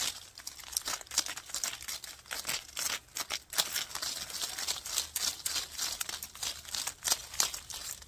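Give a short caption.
Leaves and twigs of a bush rubbing and scraping right against the microphone: a dense, irregular crackling rustle full of sharp clicks, over a low rumble.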